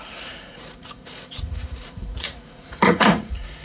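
Steel fabric scissors cutting folded decorative fabric along the fold: a few sharp, scattered snips, the loudest about three seconds in, with a couple of dull bumps.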